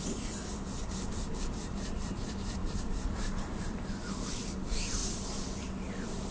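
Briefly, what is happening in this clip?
Hands rubbing together close to the microphone: slow swishing strokes.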